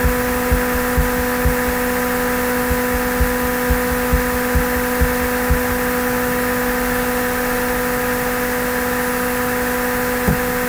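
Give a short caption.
Steady electrical hum made of several fixed pitched tones.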